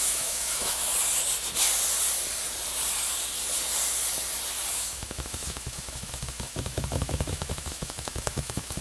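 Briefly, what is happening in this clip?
Hand rubbing across the flat surface of a drawing board with a soft hiss.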